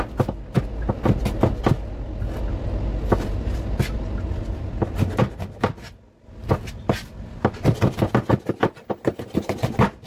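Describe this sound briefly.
Chef's knife chopping bell peppers and carrots on a thin plastic cutting mat over a stone countertop: quick runs of sharp taps of the blade on the board, with brief pauses between runs.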